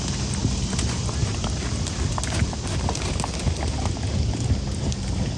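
Horses' hooves trotting on an arena's sand footing: soft, scattered hoofbeats over a low, steady background rumble.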